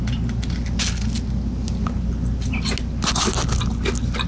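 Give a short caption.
Close-up crunching and chewing of breaded, deep-fried black morel mushrooms: irregular crisp crunches.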